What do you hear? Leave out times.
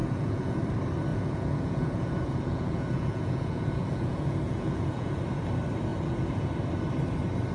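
Steady cabin noise inside a jet airliner in flight: a low rumble of the turbofan engines and rushing air, with a few faint steady whining tones above it.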